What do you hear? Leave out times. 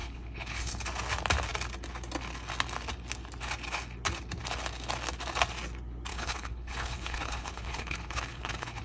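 Dry crisp rice cereal flakes crackling and crunching as a coated candy stick is rolled and pressed through them, in a dense run of small crackles and snaps.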